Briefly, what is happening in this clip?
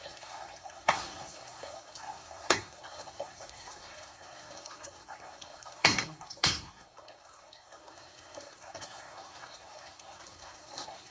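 Thick biko (sweet sticky rice) mixture bubbling and being stirred in a metal wok with a metal spoon, a wet, steady churning with a few sharp clinks of the spoon against the pan.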